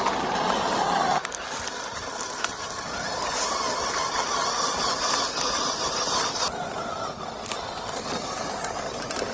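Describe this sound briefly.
ZP 1007 RC crawler truck's electric motor and geared drivetrain running as it crawls over loose rock and gravel, with tyres crunching on stones.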